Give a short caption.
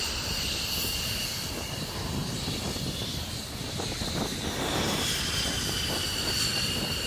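Jet fighters taxiing close by: the steady high whine of their turbofan engines at taxi power, over a low rumble.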